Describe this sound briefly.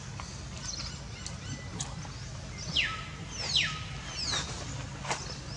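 High-pitched animal calls: faint chirps.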